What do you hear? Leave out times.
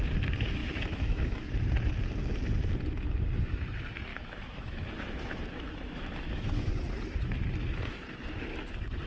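Wind rushing over a chest-mounted GoPro Hero 7 Black's microphone.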